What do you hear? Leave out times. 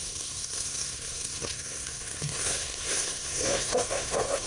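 Fried rice with dried tuna sizzling in a wok, with a steady high hiss. A wooden spatula stirs and scrapes it in spells of rapid strokes.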